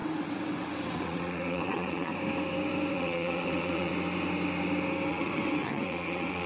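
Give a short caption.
Komatsu PC200 hydraulic excavator working: its six-cylinder diesel engine runs steadily under load while the hydraulics whine, rising and falling as the boom and bucket move, with a few knocks as the bucket digs.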